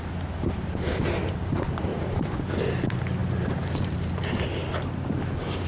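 Footsteps on dirt and gravel, with scattered light knocks and handling noise about a second apart, over a faint steady low hum.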